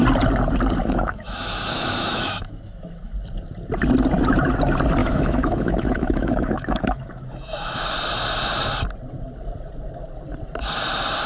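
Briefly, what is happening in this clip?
Scuba diver breathing through a regulator underwater.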